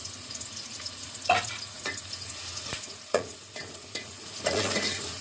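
Sliced onions sizzling in hot oil in a steel pot, with a spoon clicking and scraping against the pot now and then and a louder stretch of stirring near the end. The onions are being fried to a light brown.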